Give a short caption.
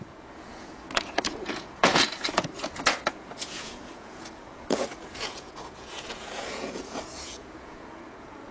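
Metal latches of a Singer Featherweight 221K sewing machine carrying case being handled: irregular sharp clicks and short scraping rubs, some of them loud, with brief pauses between.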